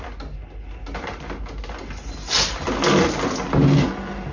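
Spanner working the drain plug of a magnetic central-heating filter with small metallic clicks, then water from the pressurised heating system bursting out of the drain in a sudden hissing rush about two and a half seconds in. A short voiced sound near the end.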